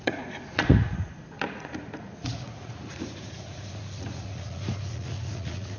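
A few knocks against a classroom whiteboard, the loudest a thump about a second in, then a whiteboard being wiped clean with a soft rubbing sound. A steady low hum comes in about two and a half seconds in.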